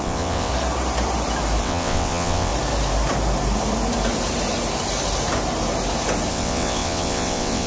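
Concrete sleeper-casting machine running over the sleeper moulds: a continuous loud mechanical din with a strong low rumble under it.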